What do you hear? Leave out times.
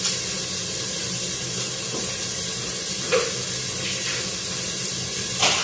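Bitter gourd and egg frying in a covered pan on a gas burner: a steady soft sizzle with a low hum under it, broken by scattered light knocks.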